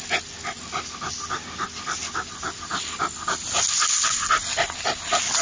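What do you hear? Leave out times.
A dog panting hard in quick, even breaths while digging.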